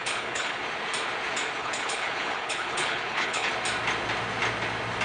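Small balls rolling along the steel-wire tracks of a rolling ball sculpture: a steady rolling rush with irregular sharp clicks and clacks, a few a second, as balls hit rails and each other.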